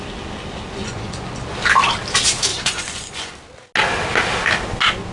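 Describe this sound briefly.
A walleye being landed through an ice-fishing hole.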